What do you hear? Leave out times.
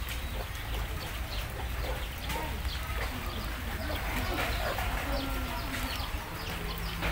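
A rabbit chewing a carrot: faint, scattered crunching clicks.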